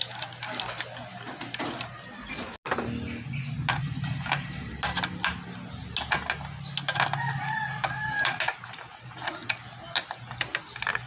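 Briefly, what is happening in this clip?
Sharp metal clicks and taps of a wrench working the blade-clamp bolts on an electric hand planer's cutter drum as a blade is fitted.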